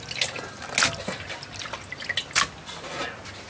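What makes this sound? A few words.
washing water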